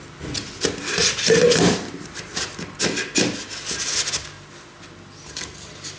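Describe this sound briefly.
A Kaiser Shake & Bake metal baking tin being twisted onto its lid by hand, in a series of short, irregular scraping rubs as the lid is screwed down.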